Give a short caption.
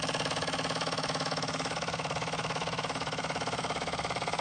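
Wilesco D10 toy steam engine running steadily at speed, with a fast, even rattle from the engine vibrating on the ceramic tile it sits on.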